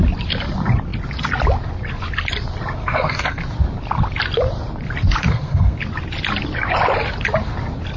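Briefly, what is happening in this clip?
Paddle strokes in calm water: irregular drips and small splashes and trickles from the blade.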